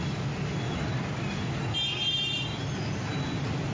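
Heavy motorbike traffic running steadily, with a high-pitched horn beeping once, about two seconds in.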